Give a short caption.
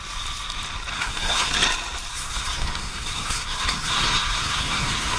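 Skis sliding and scraping over packed snow during a downhill run: a steady hiss and scrape.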